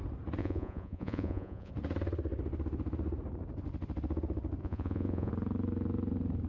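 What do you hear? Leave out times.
Dirt bike engine running and revving up and down again and again as it rides.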